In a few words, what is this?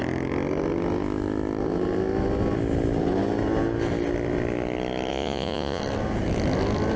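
moped engine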